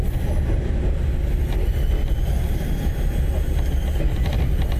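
Running noise inside a KiHa 30/KiHa 37 diesel railcar set moving along the line: a steady low rumble from the engines and running gear, with a few clicks of the wheels over rail joints, a cluster of them about four seconds in.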